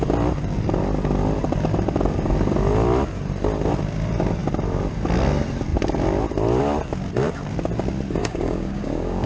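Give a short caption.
Scorpa 250 two-stroke trial motorcycle engine, revving up and down over and over in a constant rising and falling buzz while riding slowly over rough, rocky ground.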